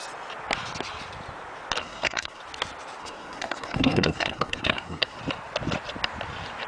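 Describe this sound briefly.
Handling noise from a video camera being set into a stand.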